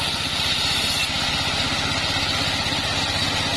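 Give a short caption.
Engine-driven mobile band sawmill running steadily, its band blade sawing through sengon wood.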